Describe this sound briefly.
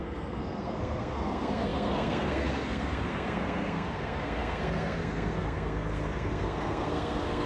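Road traffic on a multi-lane city street: vehicles pass in slow waves.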